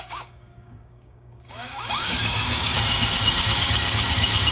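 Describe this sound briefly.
Cordless drill spinning a drill bit against the edge of a drilled hole in a metal rod, deburring it. After a few light clicks.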